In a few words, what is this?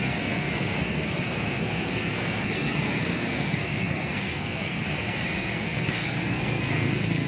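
road traffic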